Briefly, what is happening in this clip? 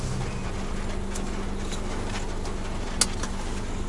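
Mitsubishi Fuso heavy truck, heard from its cab: a steady low engine drone with a constant hum, and a few scattered short clicks and knocks.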